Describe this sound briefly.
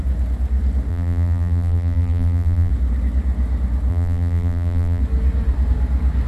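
Plough dredger Fastnet Sound's diesel engine heard across the water as a low, steady, rhythmic throb while it tows its plough through the channel.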